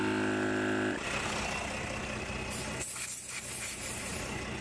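Portable tire-inflator air compressor running with a steady motor hum; it stops about a second in. A hiss of air follows near the middle, as the hose chuck works at a tire valve.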